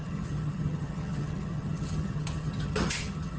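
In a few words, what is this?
spice shaker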